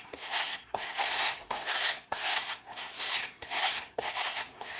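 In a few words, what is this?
shoe brush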